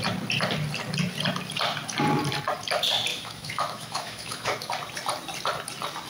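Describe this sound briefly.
German shepherd lapping milk from a stainless steel bowl.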